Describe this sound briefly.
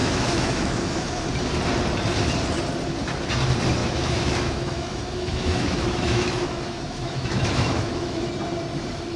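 Autorack freight cars of a Canadian National train rolling past.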